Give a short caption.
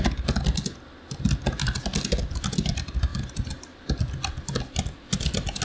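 Typing on a membrane computer keyboard: irregular runs of soft keystrokes with short pauses between bursts.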